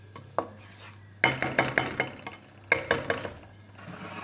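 Slotted wooden spatula stirring and scraping a thick masala paste in a stainless steel pan, knocking against the metal, with two runs of quick knocks about one and a half and three seconds in.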